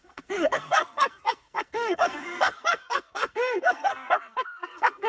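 A person laughing hard: a long, unbroken run of quick, high-pitched 'ha' bursts, several a second.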